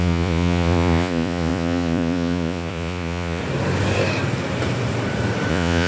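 Street traffic noise: a steady rumble of passing road vehicles.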